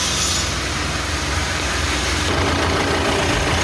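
Mitsubishi Pajero Sport's 2.4-litre diesel engine idling steadily just after being started, getting a little louder about two and a half seconds in.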